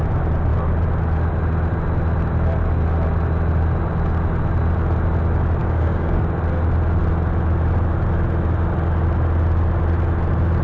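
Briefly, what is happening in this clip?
Light aircraft's engine and propeller droning steadily at constant power, heard from inside the cabin in flight.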